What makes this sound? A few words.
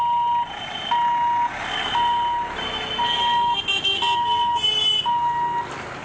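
crossing alarm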